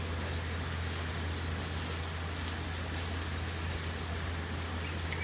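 Steady low hum under an even hiss of background noise, with a faint short chirp near the end.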